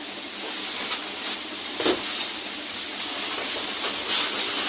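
Rustling and crinkling of plastic wrapping and cardboard as a flat-screen TV is handled in its packing box, with a few brief louder crackles and one louder bump about two seconds in.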